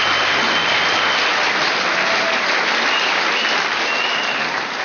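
Audience applauding loudly as a band's tune ends; the applause starts to fade near the end.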